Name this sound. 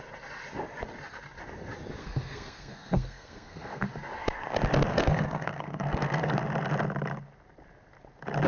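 fire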